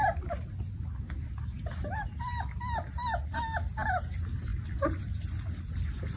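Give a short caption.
Basset hound puppies whimpering and yipping, in several runs of short high calls while they tussle.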